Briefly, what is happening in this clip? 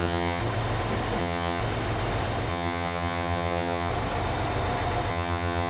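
Diesel engines of a Chizu Express HOT7000 series diesel multiple unit idling with a steady low rumble while the train stands at the platform.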